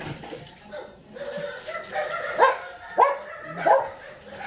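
A dog barking, four loud barks in the second half, with softer yips before them.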